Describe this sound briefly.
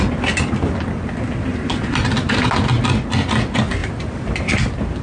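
Hobby knife cutting thin marine carpet around a drilled latch hole: a quiet series of irregular small clicks and scrapes.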